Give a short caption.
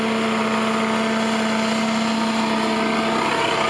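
Kohler V-twin engine of a Blue Baron Compact 45 truck-mount carpet extractor, running steadily at working speed with its blower and high-pressure pump.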